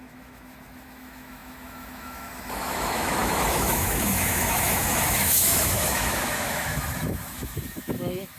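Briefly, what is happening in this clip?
A CrossCountry Voyager diesel multiple unit passing at speed.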